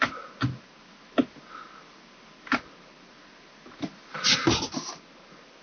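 Scattered clicks and taps from fingers working a car's aftermarket Android head unit and its controls: single clicks a second or so apart, then a louder quick cluster about four and a half seconds in.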